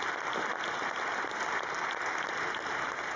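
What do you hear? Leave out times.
Audience applauding, with many individual hand claps; the applause gradually dies down.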